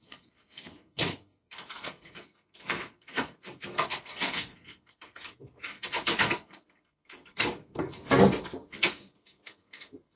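A wooden door and its fittings rattling and knocking as they are worked by hand: a long run of irregular clunks, scrapes and rattles in clusters, picked up by a security camera's microphone.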